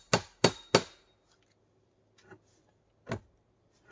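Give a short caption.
Hammer blows on wood: a few single strikes.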